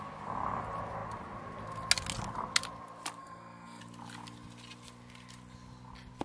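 Freshwater mussel shells being handled by hand, with a few sharp clicks and cracks of shell on shell. The two loudest come about a third and halfway through, and another comes near the end, over a faint steady low hum.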